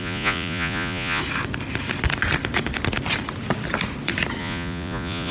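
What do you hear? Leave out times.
Folded paper leaflet rustling and crinkling as it is unfolded and handled.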